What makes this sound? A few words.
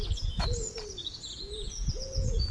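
dove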